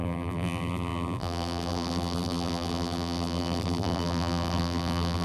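Class 170 Turbostar diesel multiple unit standing with its underfloor diesel engine idling in a steady hum. From about three and a half seconds in, a short high door-release beep repeats about twice a second while the lit door-open button is pressed.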